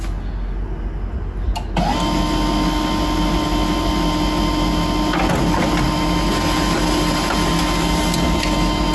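Canon multifunction printer starting up about one and a half seconds in and running steadily as it feeds and prints a page, with a few clicks and one louder clack near the middle; the printed sheet comes out of the front near the end.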